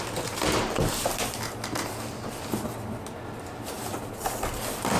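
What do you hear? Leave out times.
Cardboard parcel box being handled and opened.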